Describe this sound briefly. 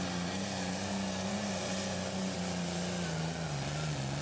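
Pro farm class pulling tractor's diesel engine running flat out under load as it drags the weight-transfer sled.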